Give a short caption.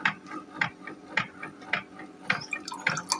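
Keurig 2.0 single-serve coffee maker brewing.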